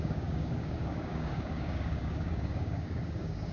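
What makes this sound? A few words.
helicopter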